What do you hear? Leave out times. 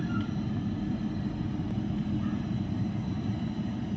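Steady low rumble from a street-food cart: the gas burner under a large kadai of samosas deep-frying in oil.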